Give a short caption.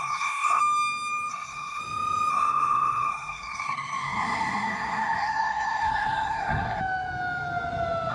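Fire truck siren wailing.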